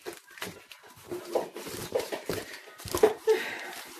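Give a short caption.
Rustling, crinkling and small knocks of cardboard and wrapped items being handled inside a parcel box as it is unpacked.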